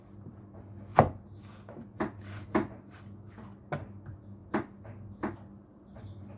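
Metal apple corer being pushed and twisted through a whole apple on a wooden cutting board: a series of sharp crunching knocks, about seven, the loudest about a second in.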